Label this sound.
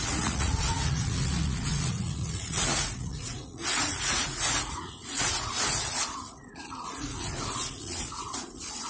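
plastic bag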